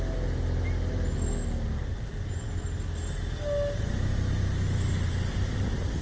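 BMW F800GS parallel-twin engine running as the motorcycle rides slowly through city traffic, its pitch rising and falling a few times with the throttle, over the steady sound of surrounding cars, buses and motorbikes.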